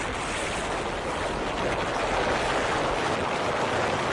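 Steady rush of wind buffeting the microphone on a vehicle moving at road speed, an even noise with no distinct engine note.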